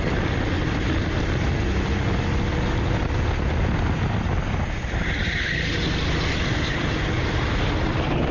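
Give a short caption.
Racing go-kart engine running hard, heard from on board the kart, its pitch rising and falling with the throttle through the corners and straights.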